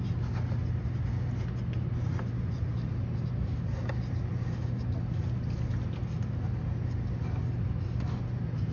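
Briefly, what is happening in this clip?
Colamark A117H automatic drum wrap labeler running: a steady low hum from its motors and conveyor, with scattered light clicks as the plastic quart bottles jostle along the conveyor.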